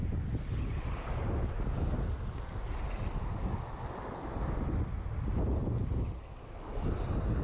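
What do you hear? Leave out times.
Wind buffeting the microphone over small waves washing up on a sandy beach, the surf rising and falling in slow surges.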